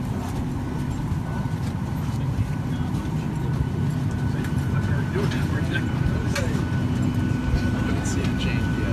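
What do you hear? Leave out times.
Steady low hum of an airliner cabin's air system during boarding, with a few sharp clicks and the murmur of passengers in the background.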